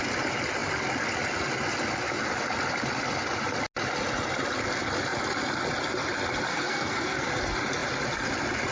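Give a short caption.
A small rocky woodland brook flowing over and between boulders, a steady rush of water.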